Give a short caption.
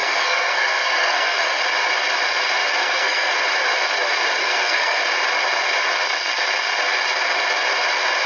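Shogun CB radio's loudspeaker giving a steady hiss of 11-metre band noise, with no station readable through it.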